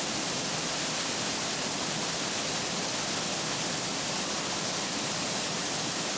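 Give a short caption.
Water of a small river pouring over a weir: a steady, even rushing of falling and churning water.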